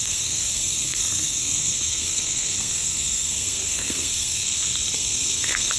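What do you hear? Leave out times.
Steady high-pitched chorus of summer insects, an unbroken hiss.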